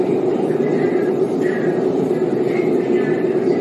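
Bangkok MRT Blue Line train running at speed, heard from inside the carriage: a steady, loud rumble of the train in motion, with brief faint high squeaks about once a second.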